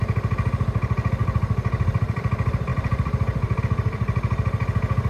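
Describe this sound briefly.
Motor scooter engine idling steadily close by, waiting at a closed level-crossing barrier, with a steady high tone behind it.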